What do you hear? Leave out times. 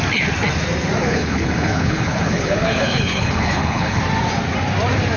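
Road traffic of a slow-moving vehicle convoy running steadily, mixed with the voices and calls of a roadside crowd.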